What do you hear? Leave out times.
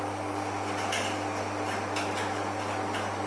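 MonsterMill malt mill driven by a 180 RPM electric motor, switched on and milling malt: a steady motor hum with scattered crackling, which comes from the hopper sitting too close to the rollers.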